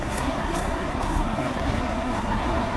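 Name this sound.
fire engine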